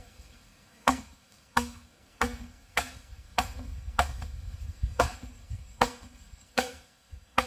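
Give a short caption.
Machete chopping into a green bamboo pole.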